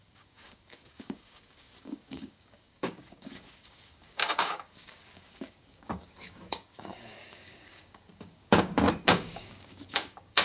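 Aluminium Harley-Davidson Evo cylinder head being handled, turned over and set down on a metal workbench: scattered knocks, scrapes and small-part clicks, the loudest cluster about nine seconds in.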